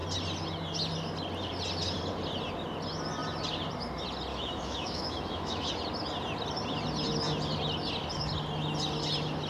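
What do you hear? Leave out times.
Many small birds chirping and twittering without pause. Under them is the faint, steady low hum of a diesel freight locomotive, a Class 66, running in the distance.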